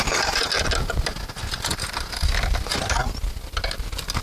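A flat metal strap being bent and worked with pliers against roof tiles: irregular clicking, tapping and scraping of metal on tile, over a low rumble.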